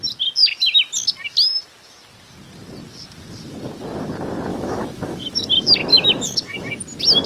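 Male Siberian rubythroat singing: two short, quick phrases of high, varied whistled and warbled notes, one at the start and one about five and a half seconds in. A low rushing noise runs under the second phrase.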